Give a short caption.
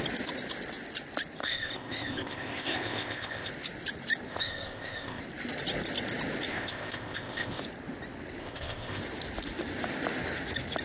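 Wooden hand-drill spindle spun back and forth between the palms, grinding and squeaking in a charred notch of a wooden fireboard to make fire by friction.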